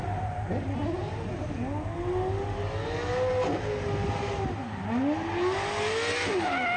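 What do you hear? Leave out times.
Drift car's engine revving up and down over and over as the car slides.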